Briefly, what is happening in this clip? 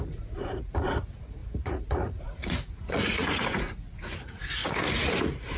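Felt-tip marker drawing on paper: faint, short scratchy strokes in quick succession.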